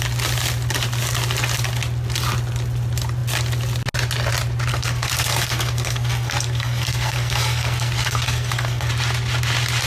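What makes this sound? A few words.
plastic packet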